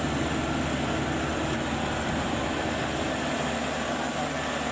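World WD102Plus tracked rice combine harvester running steadily as it cuts rice, its engine, belts and threshing gear making a loud, even machine noise with no change in pitch.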